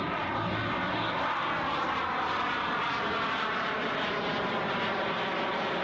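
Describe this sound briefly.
Eurofighter Typhoon's twin EJ200 turbofan jet engines in a loud, steady roar as the fighter turns overhead, with a slowly sweeping, phasing tone as it moves.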